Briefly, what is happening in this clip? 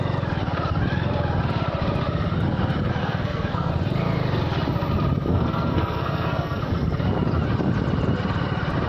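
Motorcycle riding noise: the engine running steadily while wind rushes over the microphone.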